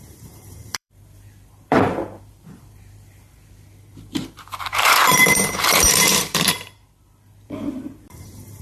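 A glass bowl is set down on a wooden table with a thud, then ice cubes are tipped into it, clattering and clinking against the glass for about two seconds.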